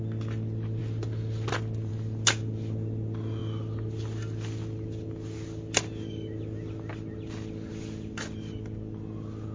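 Shovel working soil, with a few sharp knocks, the loudest about two and five and a half seconds in, over a steady low machine hum; faint bird chirps in between.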